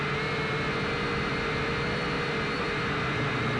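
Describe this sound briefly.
Syma X5C-1 quadcopter's small brushed motors and propellers whining steadily, loud and close as heard by its own onboard camera, the pitch wavering slightly as the motors change speed.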